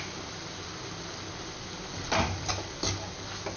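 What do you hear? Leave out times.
Vegetables sizzling in a nonstick kadai while a steel spatula stirs them, with several sharp scrapes and taps of the spatula against the pan.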